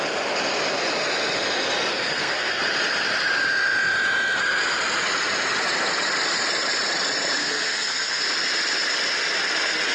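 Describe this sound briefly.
Radio-controlled scale model Liebherr LTM 1090 mobile crane running, a steady mechanical drive noise with a hum in the first part.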